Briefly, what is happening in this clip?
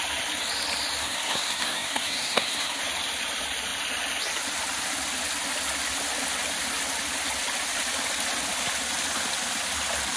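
Water pouring in streams off an overhanging earth bank and splashing into a flooded den, a steady rush.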